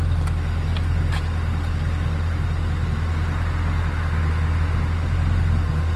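Car engine idling steadily, with a few light footsteps on wet pavement in the first second and a half.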